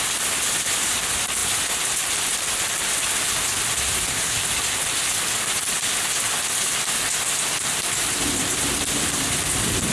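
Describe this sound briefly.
Steady heavy rain falling and running off a house, with drops ticking on nearby surfaces.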